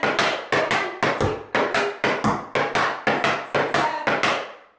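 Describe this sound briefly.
Tap shoes striking a wooden tap board in a quick, even stream of crisp taps (flaps, heel drops and shuffles) in a swung rhythm.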